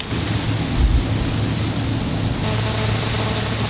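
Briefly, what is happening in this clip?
Crackling rustle of dry leaf litter as a softshell turtle crawls over it, over a steady high hiss.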